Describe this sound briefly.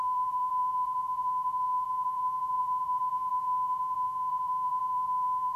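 Television station's test-card tone.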